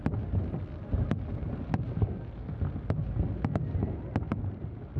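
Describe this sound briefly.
Fireworks display going off in rapid succession: a continuous rumble of low booms with sharp cracks of bursting shells at irregular intervals.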